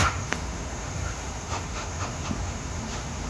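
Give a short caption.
Two dogs play-fighting, mouthing at each other.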